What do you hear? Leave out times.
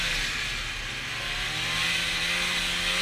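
Polaris Indy Lite 340 snowmobile's two-stroke engine running under way, its pitch rising and falling with the throttle over a steady rushing hiss.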